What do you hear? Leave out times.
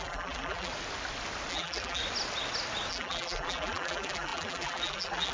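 Mountain stream rushing over rocks, a steady, even flow of water.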